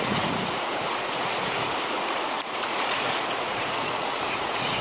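Shallow, fast river running over a stony bed: a steady rushing hiss of water, with one brief click about halfway through.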